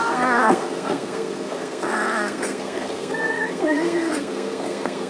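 Beagle puppies whimpering in a few short, high, wavering whines.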